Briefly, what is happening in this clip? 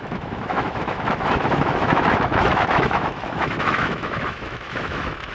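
Wind buffeting the microphone on a moving motorcycle, mixed with road noise.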